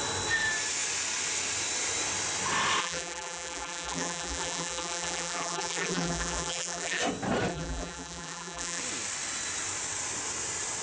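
Loud, steady hiss from the train that cuts off about three seconds in and starts again near nine seconds. A few sharp metallic knocks and clanks fall in the quieter gap.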